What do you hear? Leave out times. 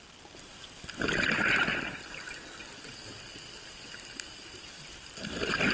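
Scuba diver breathing through a regulator underwater.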